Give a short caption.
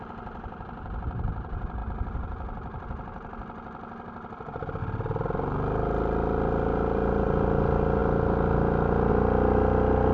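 Parsun F6 four-stroke outboard motor running at low throttle.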